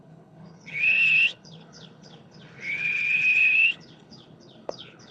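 A person whistles two long, slightly rising, breathy notes, the first brief and the second about a second long. Behind them a small bird chirps steadily, about three short falling chirps a second, and two sharp clicks come near the end.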